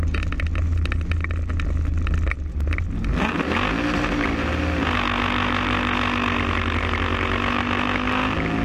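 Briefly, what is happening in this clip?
LS3 V8 car doing a burnout.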